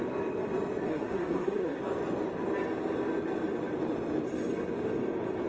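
Freight train of covered hopper cars passing at a grade crossing: a steady, loud run of steel wheels on rail, even throughout.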